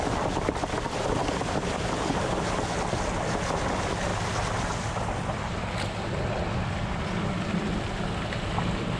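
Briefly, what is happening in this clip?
Ford F-150 pickup driving through standing floodwater, its tyres splashing and throwing spray over a low steady engine hum, with wind buffeting the side-mounted microphone.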